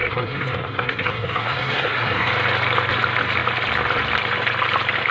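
Pork belly slabs deep-frying in hot oil in a wok: steady sizzling with a dense patter of small crackles, growing a little louder about two seconds in as a second slab goes in.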